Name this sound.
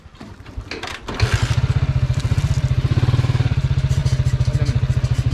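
motorcycle engine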